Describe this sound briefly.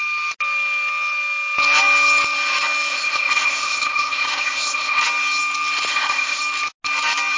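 Mill-drill spindle running with a steady whine as a twist drill cuts pilot holes in square steel tube.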